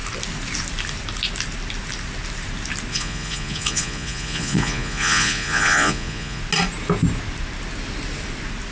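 Kitchen knife slicing through a boiled pork hock roll on a bamboo cutting board: faint soft cutting sounds and small clicks, then a sharp knock of the knife on the wooden board a little after six and a half seconds in, followed by two lighter knocks.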